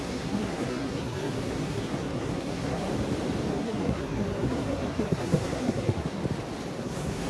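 Ocean surf washing and breaking against a rock shelf, a steady rush, with wind buffeting the microphone.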